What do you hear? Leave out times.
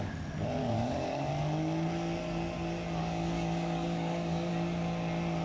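Dodge Cummins inline-six turbo diesel in a mud truck running hard through the gears, its pitch climbing and dropping back several times in quick succession.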